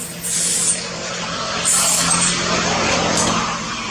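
A motor vehicle running close by: a steady engine hum under a broad hiss, with two short bursts of hiss, one just after the start and one about two seconds in.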